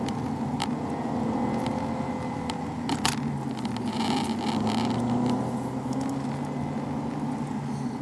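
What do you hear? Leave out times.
Volkswagen Lupo GTI's 1.6-litre four-cylinder engine heard from inside the cabin over steady road and tyre noise, its revs rising and falling as the car drives. A few short clicks or knocks along the way.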